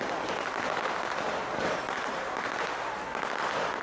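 Fireworks crackling: quick, sharp pops coming in several rapid clusters, a burst of them near the end.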